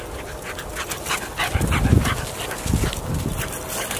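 A cockapoo panting close by, with two louder low huffs about two and three seconds in.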